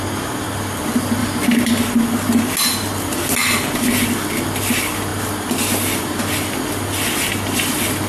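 Dried anchovies being rubbed and tossed with chilli powder by hand in a metal pan: dry rustling and scraping, with a few sharp clinks against the pan about one and a half to three and a half seconds in. A steady low hum runs underneath.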